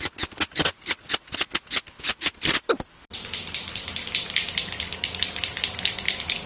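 Rapid, sharp knocks on a wooden ring of pine boards, about five a second. They stop abruptly about three seconds in and give way to a steady low hum with a high hiss.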